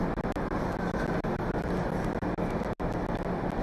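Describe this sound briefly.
Steady background noise of a large, near-empty indoor ice arena, a low, even hum with no distinct events, cut by a few brief dropouts in the recording.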